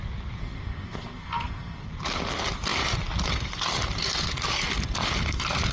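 Snails being stir-fried in a metal wok, their shells clattering and rattling against the pan as chopsticks stir them, over a faint sizzle. The clatter starts about two seconds in and goes on in quick irregular clicks.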